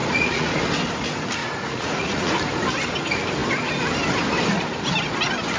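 Freight train of covered hopper cars rolling slowly past, steel wheels rumbling and clattering over the rails, with faint short high squeaks.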